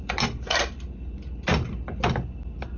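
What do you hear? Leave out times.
Metal fish-shaped waffle (bungeoppang) pan being handled on a gas stove's burner grate: a series of sharp metal clacks and knocks.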